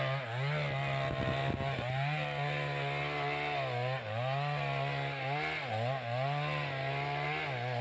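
Two-stroke chainsaw running at high revs and cutting into the base of a thick tree trunk to fell it. Its engine note dips briefly in pitch several times as the cut loads it.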